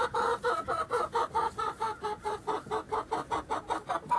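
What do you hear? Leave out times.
Domestic hens clucking.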